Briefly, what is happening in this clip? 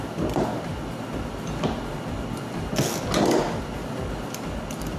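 Hand tools clicking and knocking, a ratchet with a Torx 50 bit on a seat-mounting bolt, in a few separate clicks.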